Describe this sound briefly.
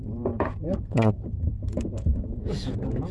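Men's voices talking now and then over a steady low hum, with scattered small clicks and knocks.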